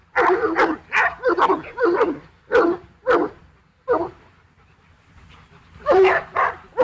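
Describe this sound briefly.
Dogs in a pack barking in short, quick bursts.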